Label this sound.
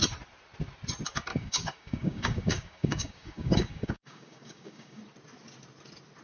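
bike seat clamp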